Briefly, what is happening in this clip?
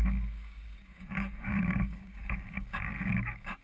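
Skis sliding and scraping over groomed snow through downhill turns. The rushing noise comes in bursts with each turn.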